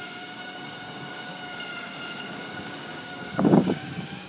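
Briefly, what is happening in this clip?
Vintage Bugatti T13 Brescia being loaded up aluminium ramps into a van, with a steady mechanical whine throughout.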